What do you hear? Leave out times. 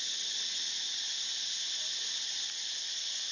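Steady, high-pitched insect chorus, continuous and unchanging in level.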